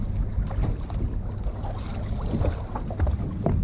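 Wind buffeting the microphone on a small boat on choppy water, with water slapping around the hull and a few short knocks and splashes as a fish is brought to the landing net.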